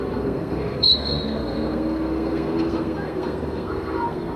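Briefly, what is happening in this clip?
Voices calling out across an open football pitch, with a low steady background rumble.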